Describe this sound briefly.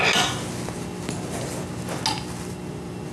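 Sheet-metal brake worked by hand to bend a hem: the bending leaf and its steel handle swung up, with three sharp metallic clicks.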